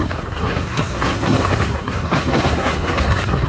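Electric suburban local train running on the track, heard from an open doorway: a steady rolling rumble with irregular sharp clicks as the wheels pass over rail joints.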